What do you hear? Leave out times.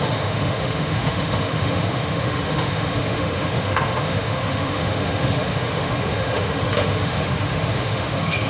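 A steady rushing background noise.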